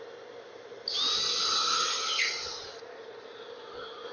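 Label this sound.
power tool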